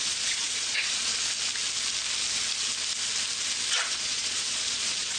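Food frying in a hot pan: a steady sizzle and crackle.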